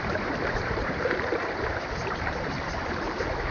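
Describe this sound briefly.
Creek water flowing in a steady rush, with gusts of wind buffeting the microphone every so often as low rumbles.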